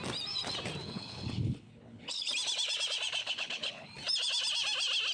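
Brahminy kite calling: two long, high-pitched, wavering trilled calls, the first about two seconds in and the second just after it. Before them come a shorter high call and a few sharp knocks.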